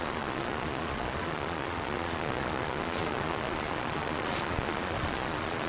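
Steady rustling hiss of outdoor background noise, with a few faint clicks.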